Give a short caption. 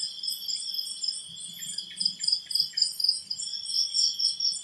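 Crickets and other night insects chirping, several at once at different pitches in long pulsing trills.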